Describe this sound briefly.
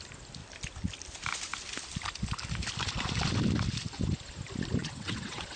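A dog swimming.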